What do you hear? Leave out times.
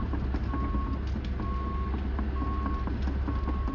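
Diesel engine of a heavy log-grapple machine running steadily under load.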